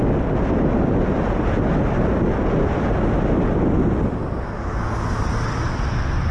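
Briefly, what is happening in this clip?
Wind buffeting the microphone of a camera on a moving bike, a loud steady rush and rumble with no speech.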